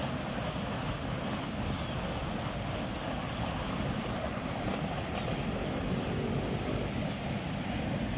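Floodwater rushing down a swollen, muddy creek after heavy rain: a steady, loud rush of water.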